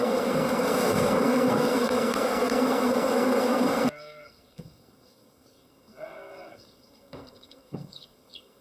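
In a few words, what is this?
honeybees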